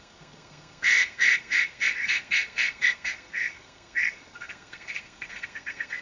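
Duck call blown by a hunter: a loud series of quacks that fall off in loudness, then a quick run of short chattering notes about two thirds of the way through.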